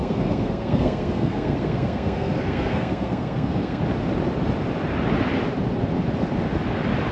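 Steady road and wind noise of a car driving, with a higher hiss that swells and fades about every two seconds.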